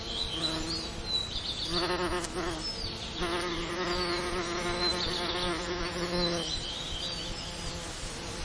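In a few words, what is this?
bee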